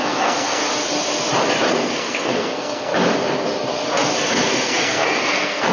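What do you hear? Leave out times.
Injection-molding machinery running on the factory floor.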